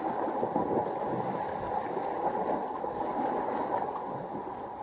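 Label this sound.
sea water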